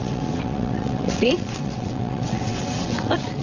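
Steady background rumble of a supermarket, with a faint constant hum, while a thin plastic produce bag is rubbed between fingers to open it. A short click comes about three seconds in.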